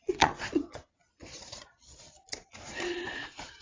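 Paper pages and flaps of a picture book rustling and clicking in a few short bursts as the book is handled.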